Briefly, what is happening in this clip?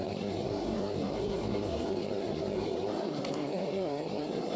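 Stihl MS 290 Farm Boss two-stroke chainsaw held at high revs while cutting a dead pine log, a loud, steady engine note.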